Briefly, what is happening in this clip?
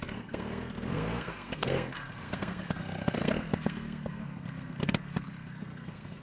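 Trials motorcycle engine revved in repeated short bursts, the revs rising and falling as the bike picks its way over rocks, with clatter and knocks of the bike on rock.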